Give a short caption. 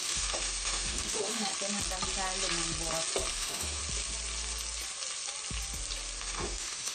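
Chopped red onion and garlic sizzling in hot oil in a stainless steel pot, stirred with a wooden spoon.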